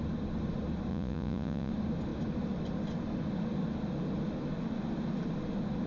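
Steady low rumble of a Boeing 737 flight deck, engine and air noise running evenly without rising or falling, with a faint steady high tone over it.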